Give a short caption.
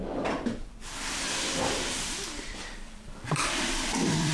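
Hand tools and loose metal parts clinking and knocking on a bare twin-cam cylinder head as it is dismantled on a steel bench. There are scattered sharp knocks.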